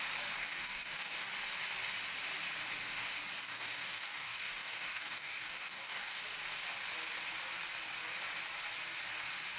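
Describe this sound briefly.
Masala gravy with coconut milk sizzling steadily in a frying pan as it is stirred with a silicone spatula.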